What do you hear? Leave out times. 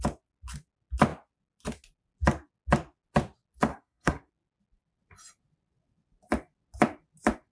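Chef's knife chopping vegetables on a cutting board.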